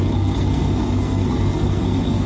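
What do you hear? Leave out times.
Tractor diesel engine running steadily while threshing mustard, with a pulsing low drone.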